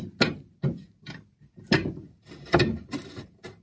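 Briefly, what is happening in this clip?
Aluminum transom adapter plate and threaded steering-cable adjusters being handled and fitted onto a jet boat's transom: irregular metal clanks, knocks and rattles.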